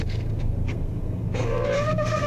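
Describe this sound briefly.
Broody hen on her eggs in a sawdust nest box.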